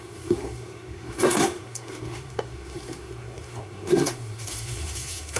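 A cardboard box being opened: a knife slitting the packing tape and the cardboard flaps being handled, with small clicks and two short, louder rasps, the loudest about a second in and another about four seconds in.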